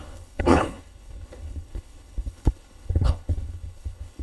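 Computer mouse clicking a few times, with two short louder breathy noises, one about half a second in and one a little past three seconds.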